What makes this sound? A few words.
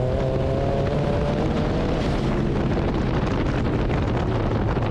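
buggy engine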